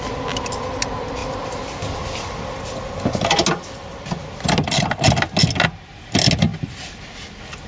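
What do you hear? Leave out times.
Irregular clicks, knocks and rattles of hands and tools working on a Scion tC's plastic interior trim panels, with a socket ratchet turned on a trim bolt.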